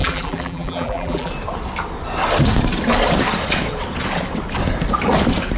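Water splashing and sloshing irregularly as a swimmer moves alongside an inflatable kayak, with a louder splash about two seconds in.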